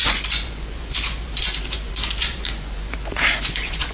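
Typing on a computer keyboard: scattered keystrokes in small groups with short pauses between them.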